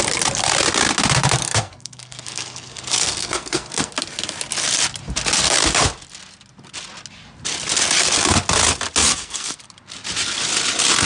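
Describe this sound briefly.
Clear plastic film being peeled off a car dashboard and crumpled, crinkling and crackling in repeated bursts with short pauses between.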